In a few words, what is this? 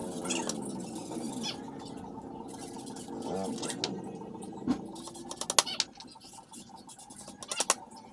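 hand tool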